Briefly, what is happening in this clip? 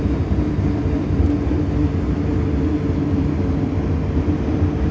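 MTR M-Train metro car running, heard from inside the passenger car: a steady low rumble with a constant two-note hum from the train's equipment.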